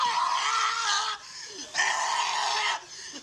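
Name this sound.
scream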